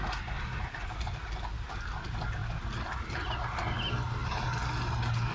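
Steady rain falling, with many irregular drops tapping sharply on hard surfaces close by. Beneath it a low hum grows louder in the last couple of seconds.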